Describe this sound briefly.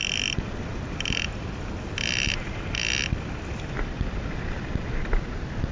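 Fishing reel drag buzzing in four short bursts as a hooked tuna pulls line off against it, with faint ticks in between.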